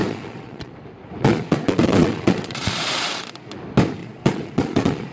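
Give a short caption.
Fireworks display.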